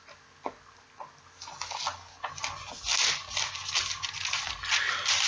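Pages of a Bible being leafed through: a run of soft paper rustles and flicks, with a few light ticks in the first second and the sharpest flick about three seconds in.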